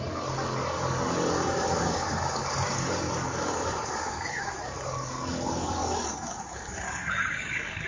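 Several racing kart engines running as a group of karts passes on the track, their pitch rising and falling. They grow louder about half a second in and ease off near the end.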